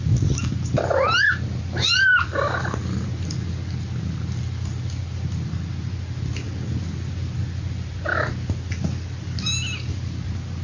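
Newborn kittens mewing over a steady low purr from the nursing mother cat. There are two loud, high mews that rise and fall in pitch, about half a second in and again a second later, and fainter mews near the end.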